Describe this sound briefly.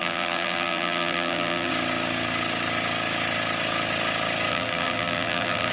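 Wilesco D24 model steam engine running steadily, belt-driving a small stepper-motor generator. It makes a fast, even mechanical clatter under a layered whine, and some of the tones drift slowly up and down in pitch as the speed changes.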